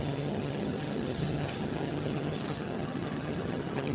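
Airport bag-drop baggage conveyor machinery running with a steady rumble and low hum, with one low thump about one and a half seconds in and a few light clicks.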